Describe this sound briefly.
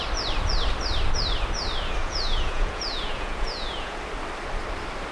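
Steady rush of a fast, shallow river with wind.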